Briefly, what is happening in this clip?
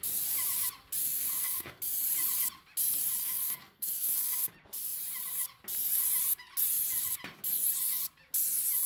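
Airless paint sprayer (Titan 440) spraying paint through the gun's tip with a loud hiss.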